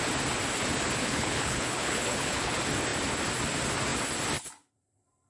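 Pigeon aluminium pressure cooker whistling: steam jets out under the lifted weight valve in a loud, steady hiss. The hiss stops abruptly about four and a half seconds in.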